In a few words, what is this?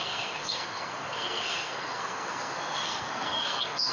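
bird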